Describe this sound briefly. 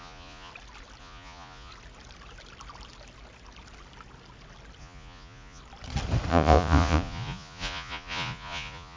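A small forest stream trickling faintly and steadily.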